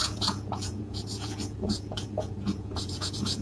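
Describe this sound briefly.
Dry-erase marker writing on a whiteboard: a faint run of short, quick strokes, letter after letter.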